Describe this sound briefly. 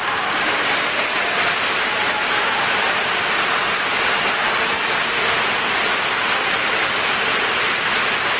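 A steady, loud rushing noise with no rhythm or change in level.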